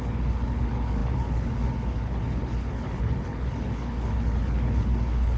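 Tokaido Shinkansen train running, heard inside the passenger cabin as a steady, low-pitched running noise.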